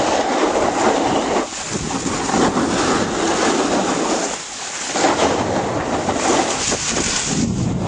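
Skis scraping and hissing over packed snow as the filmer skis downhill, a steady loud rushing noise that eases briefly about one and four seconds in.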